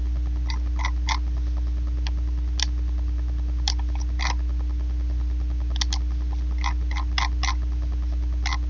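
Scattered computer clicks, often in quick twos or threes, over a steady low hum.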